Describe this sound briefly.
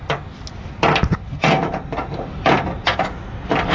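Sharp metallic clicks and clanks, irregular and bunched together, as a tie-down hook and ratchet are worked at a car's wheel on a car hauler's perforated steel deck.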